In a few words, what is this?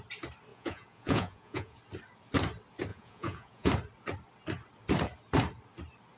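rooster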